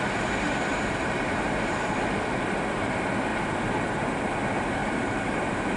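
Passenger train rolling away along the track: a steady noise of its coaches' wheels on the rails.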